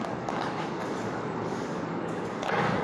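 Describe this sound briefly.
Kitchen knife chopping bitter gourd on a wooden cutting board, each cut ending in a knock of the blade on the board.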